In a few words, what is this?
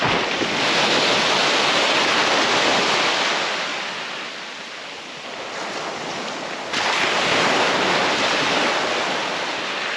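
ocean waves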